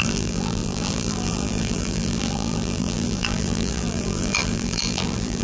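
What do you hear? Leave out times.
Battered zucchini slices sizzling faintly as they pan-fry in oil, over a steady low hum. Metal chopsticks move the slices.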